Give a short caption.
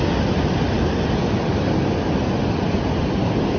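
Ocean surf breaking and washing up a sandy beach: a loud, steady rush with a deep rumble under it.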